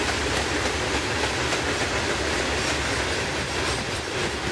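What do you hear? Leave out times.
A long string of open-top freight cars rolling past steadily. Steel wheels rumble on the rail, with a continuous clickety-clack of wheels over rail joints.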